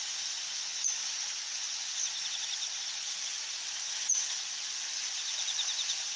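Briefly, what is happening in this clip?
Daurian redstart calling: three short, high notes and a soft ticking rattle, over a steady hiss.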